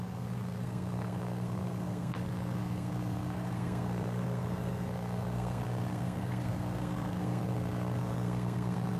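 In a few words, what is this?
hum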